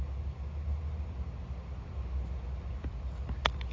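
A cricket bat striking the ball once, a single sharp crack about three and a half seconds in, as a low full toss is played away. A steady low rumble runs underneath.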